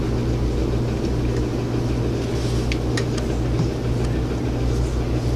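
Steady low hum, with faint crinkling and a few light clicks from paper towels being wrapped around steamed buns, most noticeable about two and a half seconds in.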